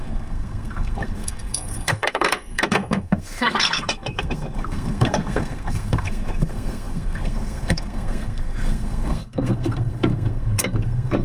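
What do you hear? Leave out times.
Metal chainplate scraping and clinking as it is worked loose in its fibreglass cavity in a boat hull, with scattered clicks and scrapes.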